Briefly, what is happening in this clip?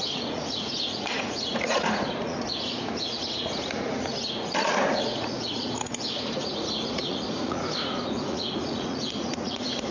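Farrier's hammer driving a horseshoe nail through a polyurethane shoe into a horse's hoof wall.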